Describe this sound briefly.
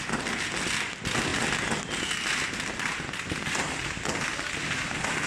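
Many fireworks and firecrackers going off at once: a dense, unbroken crackle of small bangs.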